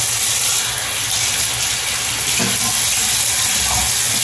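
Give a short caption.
Water running from a bathroom sink tap.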